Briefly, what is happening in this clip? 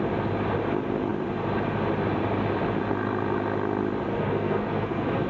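Cessna 172 Skyhawk's piston engine and propeller droning steadily inside the cabin at approach power, with small shifts in pitch now and then.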